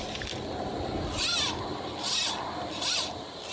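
Fly line stripped in by hand in four short pulls a little under a second apart, each a rasping zip of line through the rod guides.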